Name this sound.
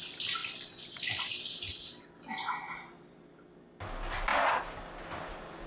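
water tap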